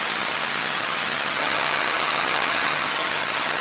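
Longtail boat under way, its engine running at a steady drone beneath a loud, even rush of wind and spray as the hull cuts through the lake water.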